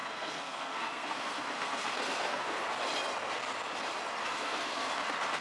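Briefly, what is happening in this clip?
CSX double-stack intermodal freight train rolling past, its well cars making a steady rumbling rattle with a stream of clicks from the wheels crossing rail joints.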